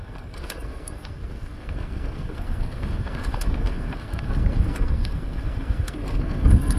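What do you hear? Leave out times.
Mountain bike riding down a dirt singletrack.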